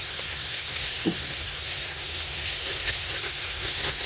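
Beef burger patties sizzling on a hot Blackstone flat-top griddle: a steady frying hiss with scattered crackles and pops of fat.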